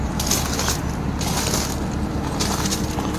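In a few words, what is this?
footsteps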